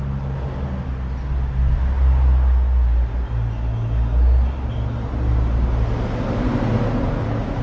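Road traffic going by: a heavy vehicle's engine drones low, stepping up in pitch about three and a half seconds in, and a swell of passing engine and tyre noise peaks around six and a half to seven and a half seconds in.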